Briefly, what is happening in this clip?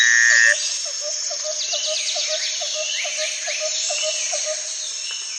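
Nature soundscape of frogs and birds calling together: many short chirps and whistled calls over a rapid, evenly pulsing frog trill.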